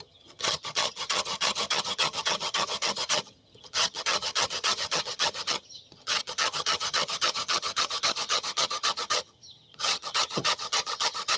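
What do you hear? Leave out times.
Orange peel being grated on a metal box grater.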